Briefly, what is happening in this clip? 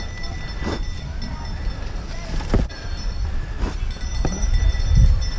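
Bicycle ridden fast over bumpy grass.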